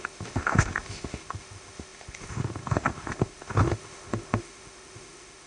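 Footsteps on a wooden floor: irregular soft knocks and shuffles, bunched around a second in and again between about two and a half and four and a half seconds in.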